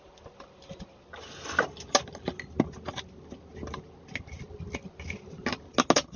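Kitchen knife cutting up a whole raw chicken on a wooden cutting board: irregular clicks and knocks of the blade against the board, with a short scrape about one and a half seconds in.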